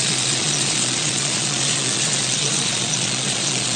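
Freight train of tank wagons hauled by an EF65 DC electric locomotive running past at a distance: a steady rumble with a constant low hum.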